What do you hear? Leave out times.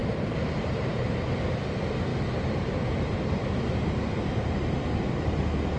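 Cargo ship passing on the river.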